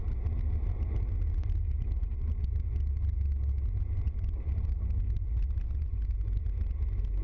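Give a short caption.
Steady low drone of a vehicle's engine and tyres on a wet road, heard from inside the cab while driving.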